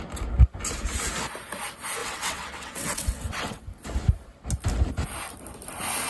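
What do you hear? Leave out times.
Styrofoam packing blocks rubbing and scraping against a cardboard box as an air fryer is slid out of it.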